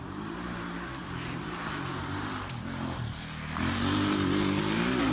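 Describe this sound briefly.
Dirt bike engines revving as the bikes climb and pass on a dirt trail.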